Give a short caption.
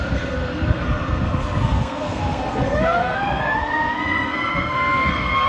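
Fire engine siren wailing over the low rumble of the truck: the pitch sweeps down.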